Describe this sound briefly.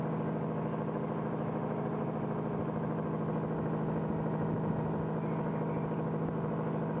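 Vehicle engine running steadily at constant speed, a low hum that does not change.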